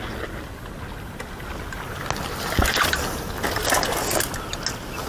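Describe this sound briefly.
Dry reeds and straw crunching and crackling as someone shifts about in a reed-covered duck blind.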